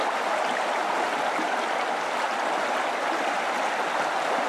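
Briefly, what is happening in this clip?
Running water from a stream, a steady, even rush with no breaks.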